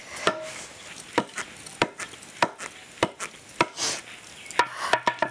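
A steady series of sharp knocks, one every half second to a second, about six in all. Near the end comes a faster run of clicks with a few ringing tones.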